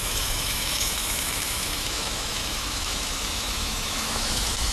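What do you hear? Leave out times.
Beef burgers sizzling steadily in a hot, lightly oiled cast-iron skillet inside a wood-fired oven, with the wood fire burning beside them and a steady low rumble underneath.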